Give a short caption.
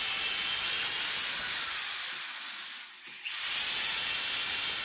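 Corded Bosch electric drill running at speed, its bit boring down through a stack of wooden furring strips in two long runs with a short break between them.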